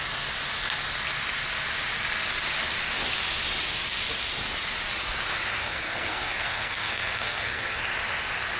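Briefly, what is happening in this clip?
Ribeye steaks sizzling steadily on the lower-heat side of a Blackstone flat-top griddle, the slower cook before the sear.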